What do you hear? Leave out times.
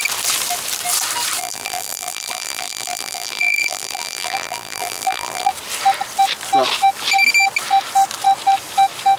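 A small digging knife stabbing and scraping into dry, crusty soil, in a run of short clicks and scrapes.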